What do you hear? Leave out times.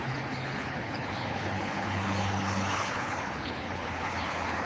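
Passing road traffic: a car's engine and tyres.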